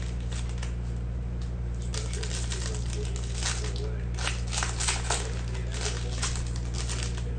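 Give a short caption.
Foil wrappers of Topps Chrome baseball card packs crinkling and tearing as hands open them and handle the cards, in irregular bursts. A steady low hum runs underneath.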